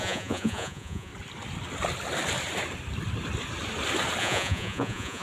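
Small waves washing onto a sandy shore and around a small outrigger boat, with wind rumbling on the microphone. A few light knocks sound, one near the middle and two near the end.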